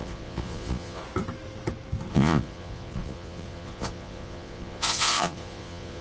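Plastic wrapper being cut and peeled off a trading-card hobby box and the lid opened: light scratching and crinkling, with two louder rustles, one about halfway through and a quick cluster near the end.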